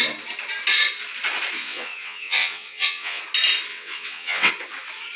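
A series of short, crisp handling noises, about six in all, as cornmeal is shaken from a plastic packet into a blender jar.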